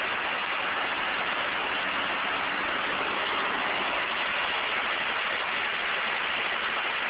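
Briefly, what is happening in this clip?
Steady, unbroken drone of an idling vehicle engine with a hiss over it, level throughout.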